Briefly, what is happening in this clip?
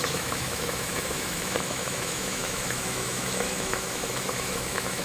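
Pork adobo simmering in a pot over a steady background hum.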